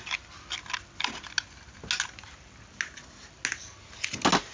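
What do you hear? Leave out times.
Scattered light clicks and taps of objects being handled.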